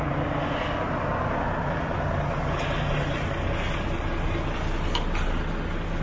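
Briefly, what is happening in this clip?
Volvo FH4 500 tractor unit's 13-litre six-cylinder diesel idling with a steady low hum, growing gradually louder.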